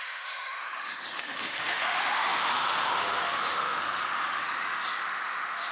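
A car drives over the level crossing and passes close by: tyres thud over the rails, then a rising tyre-and-engine noise, loudest about two and a half seconds in, fades as it drives away. Birds sing throughout.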